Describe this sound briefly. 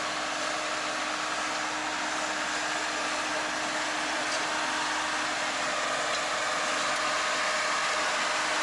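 Kubota ARN460 crawler combine harvester running loud and steady under working load as it drives into and cuts standing rice.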